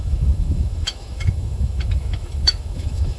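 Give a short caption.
Hand wrench and metal tools working fittings on the top end of a Caterpillar 3406B diesel engine: irregular sharp metallic clicks and ticks, over a low rumble.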